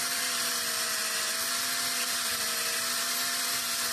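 DeWalt angle grinder running at steady speed, its abrasive disc grinding a ballpoint pen piece held against its edge. A steady whine with a dense hiss above it.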